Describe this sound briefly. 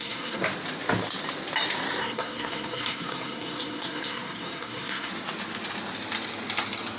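Fried rice sizzling in a hot frying pan, a steady hiss, with a few sharp knocks and clatters.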